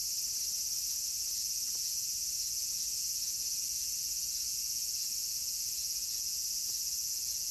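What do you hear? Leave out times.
A steady, high-pitched chorus of insects in the surrounding grass and trees, continuous and unchanging.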